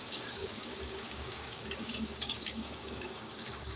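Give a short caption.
Vegetable soup heating in an aluminium pot on a gas stove burner: faint bubbling and small ticks of the liquid.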